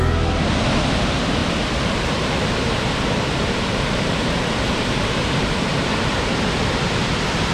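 A tall waterfall rushing steadily as it plunges into its pool, a dense even roar of falling water that cuts in suddenly just after the start.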